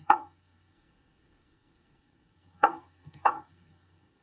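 Short knock-like move sounds from an online chess program as moves are played, four in all: one just after the start, then three close together in the last two seconds.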